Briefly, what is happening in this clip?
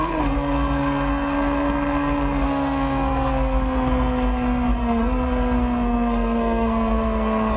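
2003 Honda CBR600RR's inline-four engine running hard on track, heard from onboard. Its pitch rises and falls with throttle, with sudden jumps a few times at gear changes.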